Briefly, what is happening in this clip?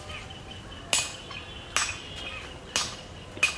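Metal kitchenware clinking.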